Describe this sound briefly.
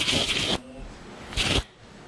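Rustling and rubbing handling noise from a camera being moved and gripped close to its microphone.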